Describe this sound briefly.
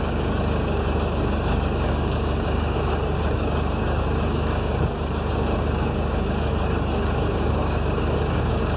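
City bus's diesel engine idling steadily, heard from inside the driver's cab while the bus stands in traffic.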